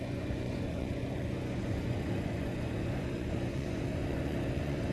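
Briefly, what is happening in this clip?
Motorcycle engine running steadily while riding, heard on a phone's microphone.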